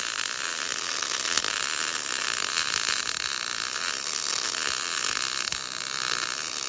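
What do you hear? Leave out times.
MIG welding arc running steadily while laying a vertical-uphill fillet weld on a steel T-joint.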